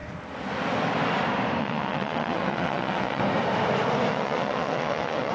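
Jet engines of a Boeing 737 airliner on final approach: a loud, steady rumble that rises sharply about half a second in and holds.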